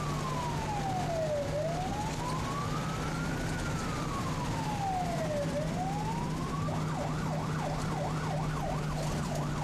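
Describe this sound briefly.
Fire engine siren heard from inside the truck's cab, over the steady hum of its engine.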